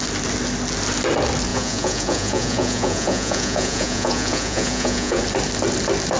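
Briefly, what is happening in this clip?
Cabbage, egg and diced carrot sizzling in a nonstick frying pan over a gas flame. A slotted spatula scrapes and taps against the pan as the food is stirred.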